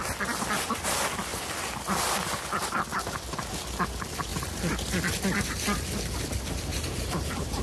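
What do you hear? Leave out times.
A flock of domestic ducks quacking rapidly and continuously, many birds calling at once.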